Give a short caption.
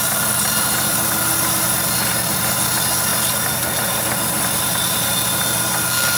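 Band sawmill running steadily, its blade ripping lengthwise through a mahogany log, with a constant high whine over the machine noise.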